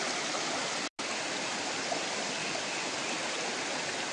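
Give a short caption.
Shallow river rushing and splashing over rocks and stones, a steady rush of water.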